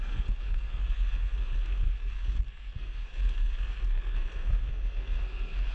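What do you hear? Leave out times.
Wind buffeting the microphone of a drift trike rolling fast downhill, over a steady hiss of its wheels on asphalt.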